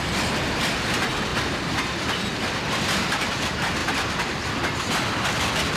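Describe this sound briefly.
Railroad cars rolling past at steady speed, a constant rumble and rattle with many sharp clicks from the wheels passing over rail joints.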